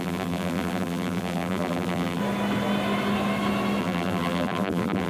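Arena ambience under a steady low electrical hum. Near the end come a few sharp thuds as the gymnast's hands and feet strike the balance beam during a flip.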